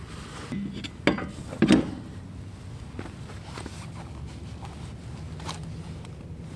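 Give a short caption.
Metal knocks and clanks as a tyre is fitted back onto a field cultivator's wheel hub.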